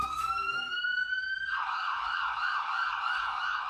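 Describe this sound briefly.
An emergency vehicle's siren rises in pitch.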